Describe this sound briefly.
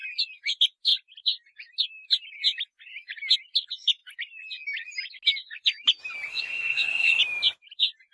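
Crested partridge (roul-roul) calling: six long, slightly arched whistles, over a near-continuous run of rapid high chirps, several of the whistles coming with a burst of hiss.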